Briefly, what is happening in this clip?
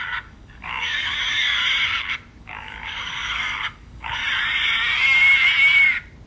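Pigs squealing.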